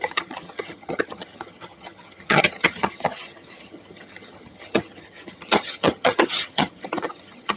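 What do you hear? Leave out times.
Scattered clicks, taps and rattles of plastic trim and small metal parts being handled and fitted in a car's floor area.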